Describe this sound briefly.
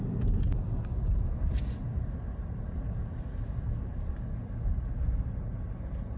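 Steady low rumble of a car driving, heard from inside the cabin.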